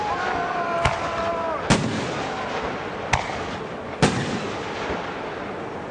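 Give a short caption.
Aerial firework shells bursting in a display.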